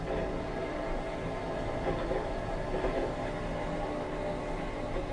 on the train munich to zurich, near memmingen
recorded june 7, 2008. - project: "hasenbrot - a private sound diary"